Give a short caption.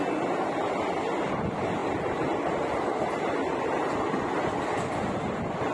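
Express train hauled by a WAP-4 electric locomotive running through a station at high speed without stopping.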